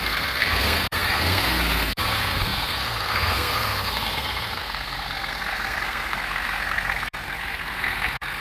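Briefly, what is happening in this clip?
Ford 7.3 IDI turbo-diesel V8 running through a straight-piped 2.5-inch turbo exhaust with no muffler, with a throaty, whooshing note. It runs steadily.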